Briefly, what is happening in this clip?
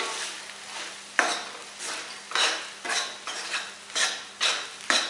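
A metal spoon stirring and scraping sweet corn around a stainless steel pan, over the sizzle of the frying.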